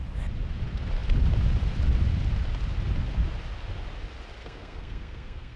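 River water rushing over a sloped concrete drop in a channel into churning white water, a steady rushing noise with a heavy low rumble. It swells about a second in, then eases and fades out near the end.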